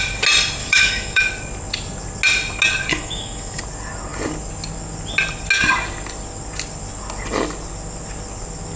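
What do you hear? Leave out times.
Metal spoon and fork clinking and scraping against a ceramic plate while noodle soup is eaten, with mouth and slurping sounds.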